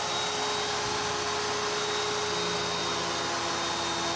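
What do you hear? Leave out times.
12-amp Hoover High Performance vacuum cleaner running steadily while vacuuming carpet: a constant rush of air with a steady motor whine, swelling and easing slightly as it is pushed back and forth.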